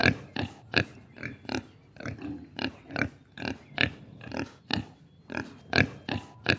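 A group of piglets giving short, high calls in quick succession, about two or three a second.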